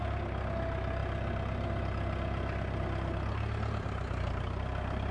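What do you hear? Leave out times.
International B-275 tractor's four-cylinder diesel engine idling steadily after a glow-plug start, kept running so the replacement alternator begins charging the battery.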